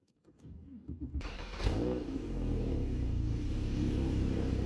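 Porsche 911 997.1 CSR flat-six being started: the starter cranks briefly, the engine catches with a sharp rev flare about two seconds in, then settles into a steady idle through its CSR exhaust.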